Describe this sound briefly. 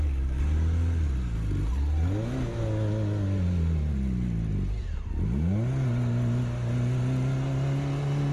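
Suzuki SJ410 off-roader's engine revving hard in deep snow.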